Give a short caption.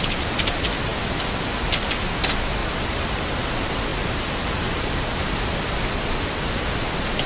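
Steady hiss of background noise.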